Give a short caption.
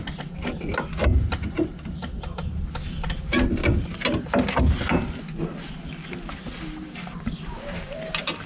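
Irregular metal clicks and clanks of drum brake shoes and their springs being handled and fitted on the backing plate of a Ford Transit MK6's rear brake.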